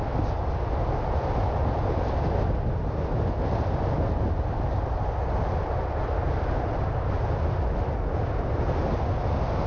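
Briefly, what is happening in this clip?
Steady road noise from a car being driven: low tyre rumble with wind rushing past, even throughout.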